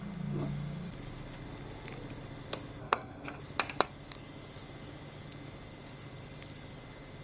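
Steel ladle scooping soft ven pongal out of an aluminium pressure cooker into a bowl: soft squishing, with a few sharp knocks of the ladle about two and a half to three and a half seconds in. A low hum stops about a second in.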